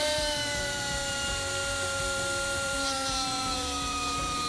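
Pneumatic cut-off tool spinning up abruptly to a high whine, its pitch sagging slowly as its abrasive disc is held against the steel winch cable.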